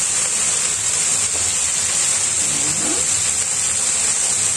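Chicken pieces and vegetables sizzling steadily in a hot frying pan on a gas burner, with a low steady hum underneath.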